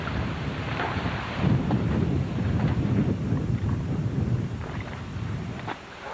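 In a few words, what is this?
wind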